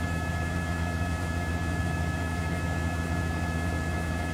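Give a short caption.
Steady, unbroken drone with a strong low hum and several constant high whining tones: the running noise of the news helicopter filming from overhead.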